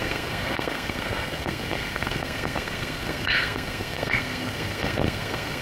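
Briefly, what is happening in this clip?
Cutlery clinking and scraping on china plates and bowls, as scattered light clicks and short clinks over a faint hiss.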